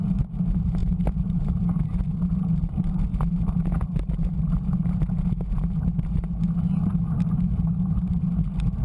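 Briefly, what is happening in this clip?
Muffled low rumble of wind and road vibration on an action camera riding on a mountain bike rolling along a wet gravel-and-dirt road, with scattered clicks and knocks from the bike rattling over the stones.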